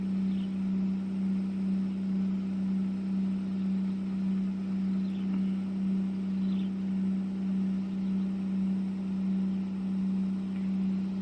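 A steady low motor hum with a gently pulsing loudness, with a few faint bird chirps over it.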